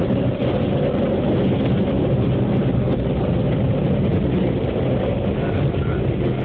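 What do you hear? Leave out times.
KiHa 40 diesel railcar's engine running steadily, heard from inside the cab as the railcar travels along the track.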